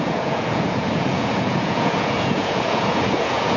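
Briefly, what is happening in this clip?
A passenger train running along the seafront railway: a steady rumbling noise, mixed with the hiss of surf and wind.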